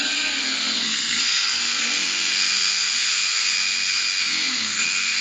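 Cordless impact driver running steadily for about six seconds, driving a screw into a wooden board. Its pitch dips briefly twice, about half a second in and again near the end.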